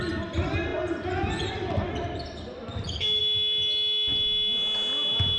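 A basketball game buzzer sounds one long steady blast, starting about three seconds in and holding for nearly three seconds. Before it come players' shouts and a basketball bouncing on the court floor.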